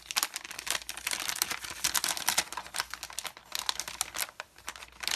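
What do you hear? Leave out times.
Plastic anti-static bag crinkling as a motherboard is worked out of it.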